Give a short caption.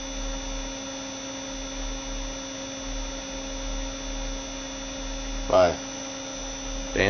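Steady electrical hum from a car-audio amplifier rig under test.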